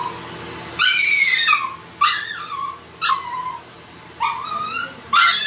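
Shih Tzu puppy crying: five high-pitched cries, each falling in pitch, coming about once a second from about half a second in. The crying comes from a fearful puppy who resists being handled for grooming.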